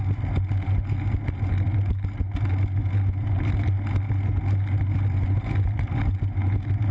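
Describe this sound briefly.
Steady, loud low rumble of wind buffeting and road vibration picked up by a seat-post-mounted GoPro Hero 2 while a bicycle rolls along a concrete path.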